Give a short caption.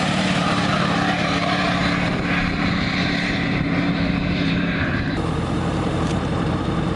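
A lifted Ford Super Duty pickup towing a car trailer drives off, its engine and tyres heard steadily.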